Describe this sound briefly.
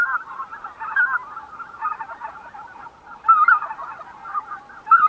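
A flock of greater white-fronted geese calling: a continuous chatter of short, high yelping calls.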